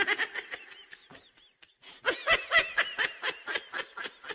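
A person laughing in quick, high-pitched bursts, in two bouts with a short break a little before two seconds in.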